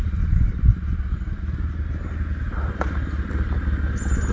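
Yamaha R15 V3's single-cylinder engine running at a low idle, a steady fast putter, with a small bump about a second in. The bike has a starting fault and keeps stalling.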